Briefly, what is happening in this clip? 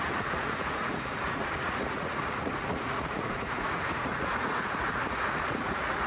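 Steady road and engine noise of small cars driving together, heard from a moving car with an open window.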